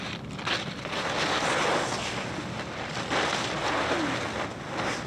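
Dry fallen leaves rustling and crunching in several bursts as a toddler scoops and throws them.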